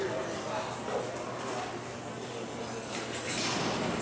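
A barrel-racing horse galloping on soft arena dirt, its hoofbeats in a large echoing metal hall. A louder burst of rushing noise comes near the end.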